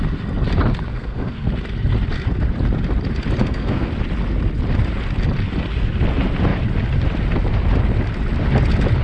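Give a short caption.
Wind buffeting an action camera's microphone as a mountain bike rolls along a dirt single track, with scattered clicks and rattles from the bike jolting over stones.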